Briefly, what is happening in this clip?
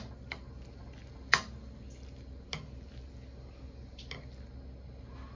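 Metal utensil clinking and scraping against a ceramic bowl while eating: a handful of sharp clicks.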